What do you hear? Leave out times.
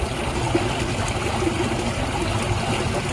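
Koi pond water trickling and running steadily, an even, unbroken sound with a few slightly louder moments.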